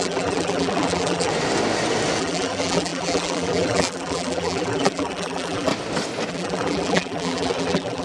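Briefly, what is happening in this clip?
Class 33 'Crompton' diesel locomotive running with its train, heard from a window on the train: its Sulzer eight-cylinder engine under power, with the clatter of wheels over the track.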